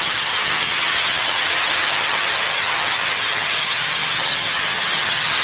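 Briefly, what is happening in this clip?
Electric toy train running around its track: the steady whir of its motor and wheels rolling on the rails, with a steady low hum underneath.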